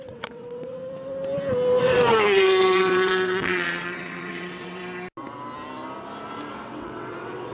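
Classic racing motorcycle engine at high revs passing close by, growing louder to a peak about two and a half seconds in while its pitch drops. After a sudden cut, a more distant motorcycle engine is heard, rising in pitch as it accelerates.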